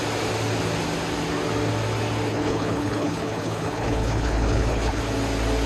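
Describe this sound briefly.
Steady rush of a heavy column of water falling two storeys from the Rain Oculus whirlpool's bowl and splashing into the pool below.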